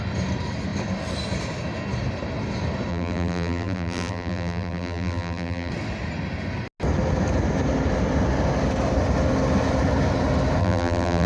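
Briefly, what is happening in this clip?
A freight train rolling past close by: a steady rumble and clatter of steel wheels on the rails.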